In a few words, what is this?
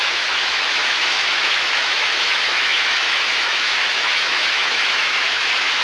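audience applause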